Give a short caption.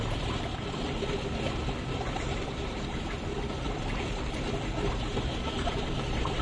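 Water trickling steadily, with a few faint ticks.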